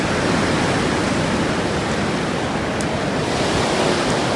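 Ocean surf washing onto a beach: a steady, even rush of breaking waves.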